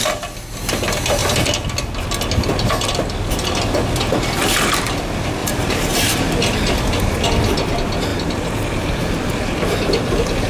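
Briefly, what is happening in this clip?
A person climbing a ladder onto a metal roof: irregular knocks and clanks of feet and hands on the rungs and metal, over a steady low hum.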